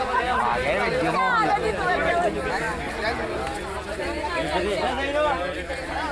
Cochin, river road, Fishmarket
India, Kerala, Cochin, fish